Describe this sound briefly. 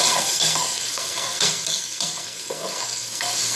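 Chopped onions sizzling in oil and a little water in a metal pot while a perforated metal skimmer stirs them, scraping and clicking against the pot several times.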